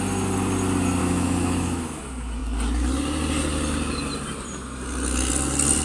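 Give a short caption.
Caterpillar D6R XL bulldozer's diesel engine working under load.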